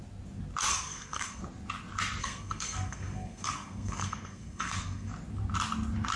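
3x3 Rubik's cube being turned by hand: irregular plastic clicks and short scraping rasps as the layers are twisted, about a dozen from a little over half a second in.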